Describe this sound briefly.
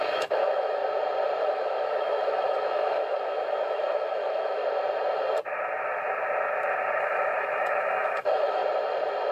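Yaesu FT-897 transceiver's speaker giving out a steady, dense rushing hiss of local radio interference (QRN) that holds the S-meter around S8 on the VHF band.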